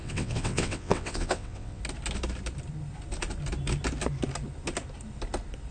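Typing on a computer keyboard: quick, uneven runs of key clicks with short pauses between them.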